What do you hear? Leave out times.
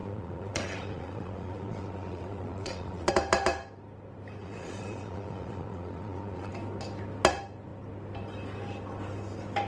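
Metal skimmer scraping flaked salt cod out of a frying pan and clinking against the pans, in short clusters of sharp clinks.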